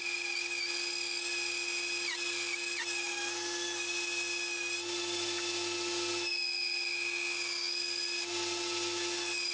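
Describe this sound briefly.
Bandsaw running with a steady hum while its narrow blade cuts a small block of wood along curved lines; a higher whine from the cut comes and goes and shifts in pitch as the block is fed and turned.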